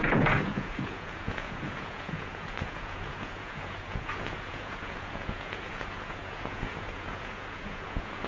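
A door bangs shut about half a second in, then a steady hiss of an old film soundtrack with a few faint clicks.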